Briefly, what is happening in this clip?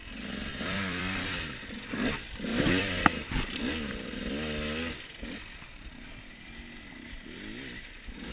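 Dirt bike engine revving up and down as it is ridden over a woodland trail, the pitch rising and falling with the throttle.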